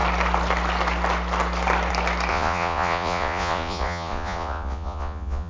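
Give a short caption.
Audience applauding in an auditorium.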